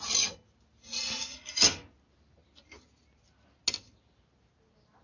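Steel bayonet scraping and sliding on a steel workbench top in two short bursts, then a single sharp metallic clink about three and a half seconds in.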